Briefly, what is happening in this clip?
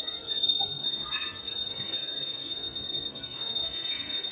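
Buzzer of a homemade gas and smoke detector sounding one steady high-pitched tone without a break, set off by incense smoke held to its sensor.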